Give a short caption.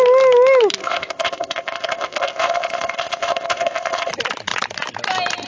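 A small group claps.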